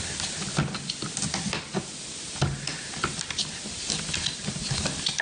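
A small screwdriver backing out the small screws that hold a Roomba 580's side-brush motor in its plastic housing: irregular light clicks and handling noise of metal on plastic.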